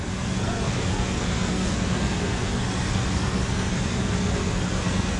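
Steady rushing of water pouring over a low concrete dam spillway into the pool below.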